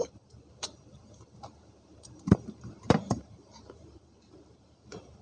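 Crunchy bites and chews of dried multani mitti (fuller's earth clay), close to the microphone: a handful of sharp cracks, the loudest two about two and a half and three seconds in.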